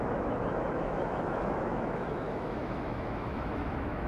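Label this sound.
jet engine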